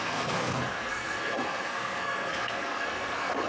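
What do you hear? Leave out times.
Sharp metallic knocks and clinks from tools and fittings at an air conditioner's outdoor unit.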